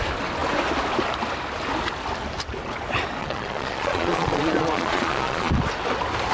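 Steady rush of wind on the microphone mixed with water lapping against shoreline rocks, with a couple of light knocks.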